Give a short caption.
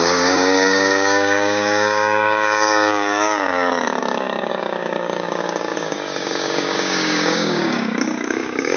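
DLE 61 two-stroke petrol engine of a 2.2 m GB-models Yak-55M aerobatic model plane running in flight, its pitch rising and falling as it throttles and sweeps past.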